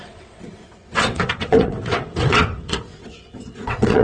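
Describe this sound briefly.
Rubber double-bellows air bag being pushed and worked up into a car's front spring pocket, rubbing and bumping against the metal frame and control arm in irregular scrapes and knocks.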